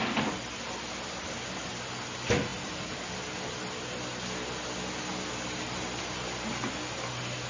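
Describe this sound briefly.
Steady hiss of food frying in a pot on the stove.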